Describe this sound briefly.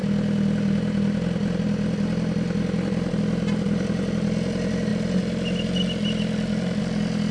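BMW S1000RR inline-four superbike engine.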